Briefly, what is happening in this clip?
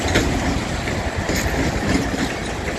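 ALCO diesel locomotives' air horn blowing for a grade crossing.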